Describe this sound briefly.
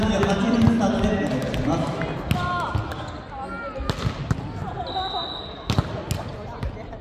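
Players' voices talking across a large, echoing gymnasium, with scattered thuds of balls bouncing on the wooden court floor.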